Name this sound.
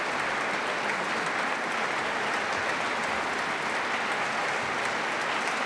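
audience applause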